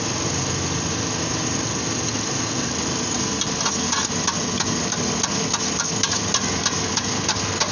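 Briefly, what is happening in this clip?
A steady hum and hiss, with a knife and a metal spoon tapping and scraping on a steel tray and flatbreads.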